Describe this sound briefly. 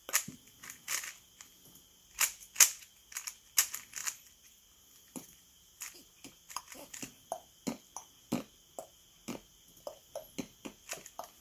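Plastic 3x3 speed cube being turned fast by hand: rapid runs of clicks and clacks as its layers turn and snap into place during a solve.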